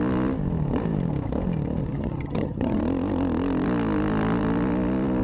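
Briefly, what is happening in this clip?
Kawasaki KX450F's single-cylinder four-stroke engine on a motocross track, revving up hard and falling back again and again as the rider accelerates, shifts and rolls off the throttle.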